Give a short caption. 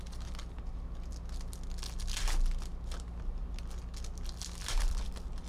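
Wrappers of Donruss Optic Fast Break basketball card packs being torn open and crinkled by hand, in scattered short rips and rustles, over a steady low hum.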